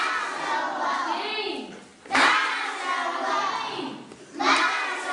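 A class of children's voices chanting together in three loud phrases of about two seconds each, with hand clapping.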